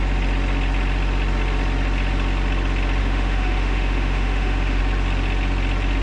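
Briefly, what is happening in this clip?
John Deere 1025R compact tractor's three-cylinder diesel engine running steadily, with no change in speed.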